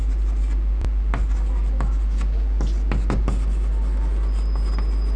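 Chalk writing on a chalkboard: a run of short taps and scratches as letters are written, over a steady low hum.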